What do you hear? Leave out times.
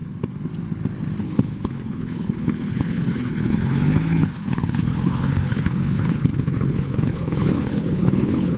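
Trials motorcycle engine running at low revs with the throttle worked on and off.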